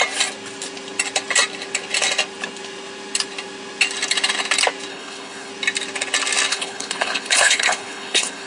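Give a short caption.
Irregular clicks and knocks of a UPS's sheet-steel case being handled and closed back up after a battery swap, over a steady low hum.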